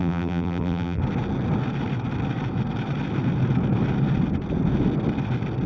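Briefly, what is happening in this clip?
Steady rumble of wind on the microphone mixed with road noise while riding along a road, with no sharp events.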